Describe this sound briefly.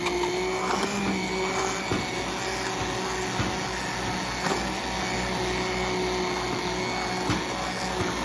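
Immersion blender running in a saucepan of kabocha squash soup, puréeing it: a steady motor whine with sharp clicks now and then.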